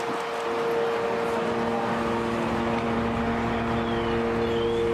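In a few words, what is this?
fire truck engine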